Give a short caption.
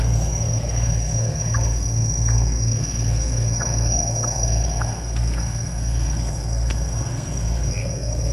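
Night-time chorus of crickets: a steady high-pitched trill throughout, with scattered faint clicks over a low pulsing rumble.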